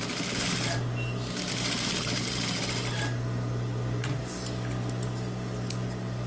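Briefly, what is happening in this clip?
Industrial sewing machine.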